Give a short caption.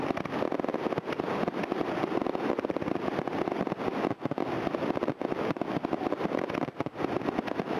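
Aerial fireworks display in a continuous, dense barrage of bangs and crackles, shells bursting one on top of another without a break.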